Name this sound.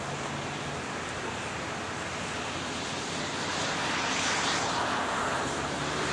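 wind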